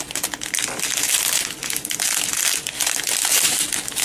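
Small plastic zip-top packets of diamond-painting drills crinkling as hands handle and sort them, in irregular rustles that are loudest near the end.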